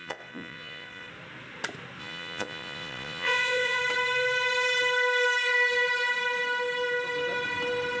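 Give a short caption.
Butcher's cleaver chopping singed lamb heads on a wooden chopping block: about ten sharp chops at irregular intervals.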